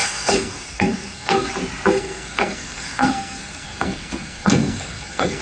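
Minced chicken and chopped onion sizzling in hot oil in a pan while being stirred. A spatula scrapes and knocks against the pan every half second or so over the steady hiss.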